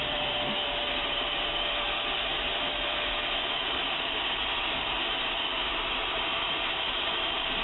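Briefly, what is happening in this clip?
Vacuum cleaner running steadily with a constant whine as its hose is drawn through a dog's thick coat.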